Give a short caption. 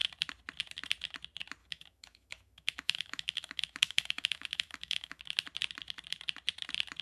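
Continuous fast typing on a Keycult No.1 Rev.2 TKL mechanical keyboard, gasket-mounted with a polycarbonate half plate and no sound dampening, fitted with lubed and filmed Creamwick linear switches (Jwick Black housings, Cream stems), a Cherry MX Black spacebar and CRP keycaps. Dense, rapid keystroke clacks.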